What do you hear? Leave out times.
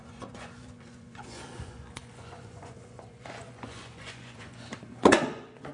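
Car fender being pried and pulled loose from the body: a few faint clicks.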